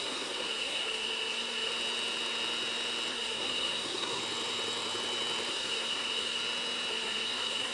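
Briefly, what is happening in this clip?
Electric hand mixer running steadily, its twin wire beaters whipping egg whites to foam in a stainless steel bowl.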